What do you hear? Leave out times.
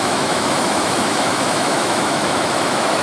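Steady rushing of choppy, rough sea water and surf.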